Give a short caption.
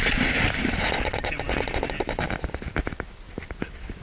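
Handling noise from a handheld camera rubbing and knocking against the cabin lining of a small boat as it is moved about, with indistinct talk mixed in.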